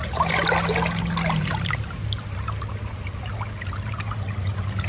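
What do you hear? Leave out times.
Shallow river water trickling.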